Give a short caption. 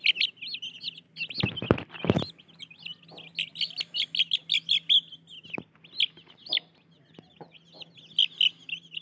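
Aseel chicks peeping rapidly and without let-up, high and shrill, with the mother hen clucking among them.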